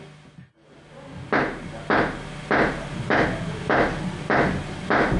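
Muted, percussive notes struck on an electric bass, keeping a steady pulse of about one hit every 0.6 seconds, eight hits starting about one and a half seconds in after a brief silence.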